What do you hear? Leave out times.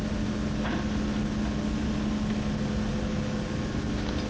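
A small car ferry's engines running, a steady low drone with a constant hum, heard from inside the passenger lounge.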